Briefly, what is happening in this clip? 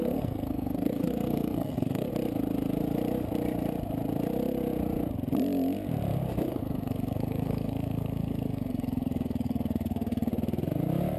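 A dirt bike engine revving up and down as it is ridden, its pitch rising and falling continuously, heard from a helmet-mounted camera.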